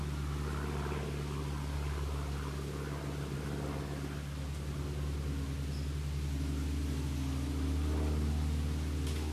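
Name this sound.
engine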